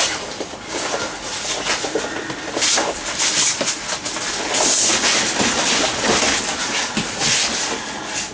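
Heavy PVC apron and rubberised raincoat rustling and crinkling in irregular bursts as the wearer handles and adjusts them; the rustling stops near the end.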